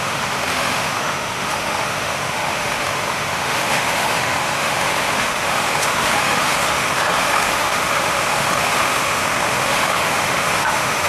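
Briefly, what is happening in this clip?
John Deere 316 garden tractor's Onan B43 flat-twin engine running steadily under load, driving a rear-mounted tiller whose tines churn through sod. A few short sharp clicks now and then.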